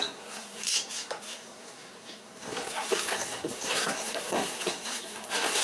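Utility knife scraping and slicing through packing tape on a cardboard box, in short irregular scratches and clicks. Near the end the cardboard flaps are pulled open with a louder rustle.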